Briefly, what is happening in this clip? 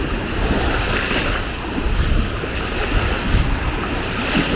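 Small Baltic Sea waves lapping and washing up on a sandy shore in irregular surges, with wind rumbling on the microphone.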